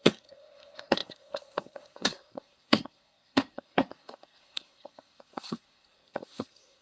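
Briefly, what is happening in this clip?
Large curved butcher's knife chopping a raw country chicken into pieces on a round wooden log block.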